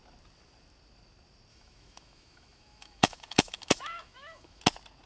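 Airsoft guns firing five sharp shots in just over two seconds, about halfway through, with a brief shout between them.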